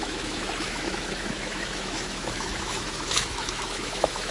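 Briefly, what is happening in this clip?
Small forest stream trickling and flowing steadily.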